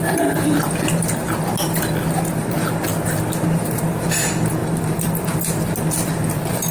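A metal fork clinking and scraping against a salad bowl while eating, in scattered sharp clicks, the sharpest about one and a half seconds in. A low steady hum runs underneath.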